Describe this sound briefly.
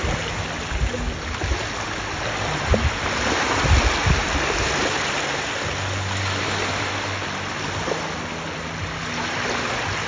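Small waves washing in the shallows.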